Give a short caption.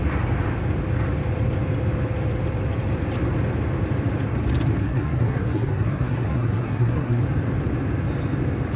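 Steady road and engine noise from a moving car, heard from inside the cabin.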